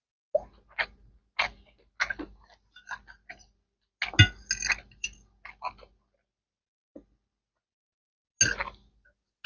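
Eating sounds: a metal fork clicking and clinking against a plate as noodles are twirled, with chewing and mouth sounds between. A busier, louder run of clinks comes around the middle, then a pause of about two seconds before one sharp clink near the end.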